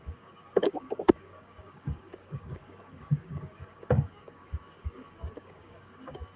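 Computer keyboard keys clicking in scattered strokes as a command is typed, with a quick run of keystrokes about half a second in.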